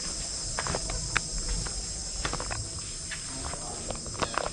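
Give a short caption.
A steady, high-pitched drone from an insect chorus in tropical forest.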